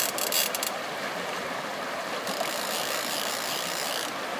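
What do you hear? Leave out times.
Fly reel's click-and-pawl drag ratcheting in several short bursts of rapid clicks, as fly line is wound in or pulled off the reel. Under it is the steady rush of a river.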